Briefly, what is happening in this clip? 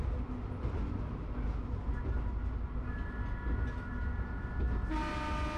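Diesel railcar running along the track, its engine and wheels rumbling steadily, with wheels clicking over rail joints at irregular intervals.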